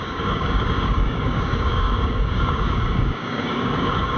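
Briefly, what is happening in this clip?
Wind buffeting a kitesurfer's action-camera microphone in a heavy low rumble that eases off briefly several times, over the steady rush of the kiteboard planing across choppy water.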